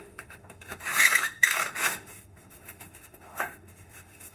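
Metal scraping and clinking as a hand tool works on a copper water pipe: two scraping bursts about a second in, then a single sharp click.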